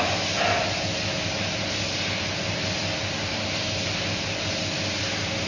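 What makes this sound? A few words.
spray gun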